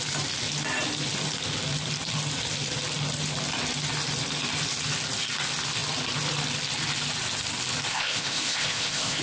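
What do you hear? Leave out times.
Rava-coated pieces of halwa (black pomfret) fish shallow-frying in oil in an iron kadhai, sizzling steadily, with a steel spatula scraping the pan now and then as the pieces are turned.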